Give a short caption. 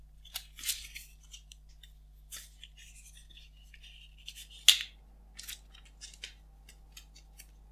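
Hands handling an iPhone box and its paper and cardboard packaging: short crisp rustles and crinkles of the paper insert, with scattered sharp clicks and taps of the box pieces and phone.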